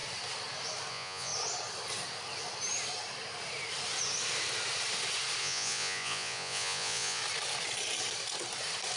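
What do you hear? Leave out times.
Outdoor ambience.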